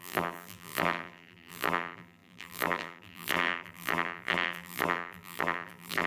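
Chef's knife slicing a zucchini into thin rounds on a wooden cutting board: a steady run of sharp strokes as the blade goes through and hits the board, about two a second.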